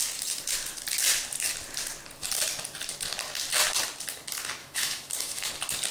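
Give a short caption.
Foil Pokémon booster pack wrapper crinkling in the hands, in irregular rustles and crackles as the packs are handled and opened.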